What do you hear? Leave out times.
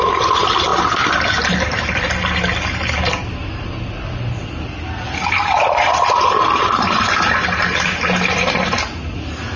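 Spiced buttermilk poured in a thin stream into three glass tumblers, one after another: three separate pours, each splashing and rising in pitch as the glass fills.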